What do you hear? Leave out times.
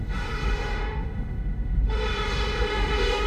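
Multi-chime air horn of Escanaba & Lake Superior locomotive 501 sounding the grade-crossing pattern.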